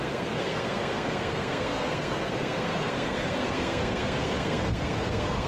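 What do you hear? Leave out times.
Ocean surf breaking and washing in, a steady rushing noise.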